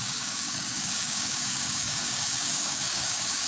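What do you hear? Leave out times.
Boneless chicken breast fillets sizzling gently in hot oil in a frying pan: a steady hiss that grows slightly louder.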